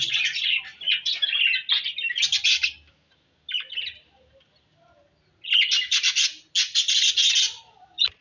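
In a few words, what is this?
budgerigar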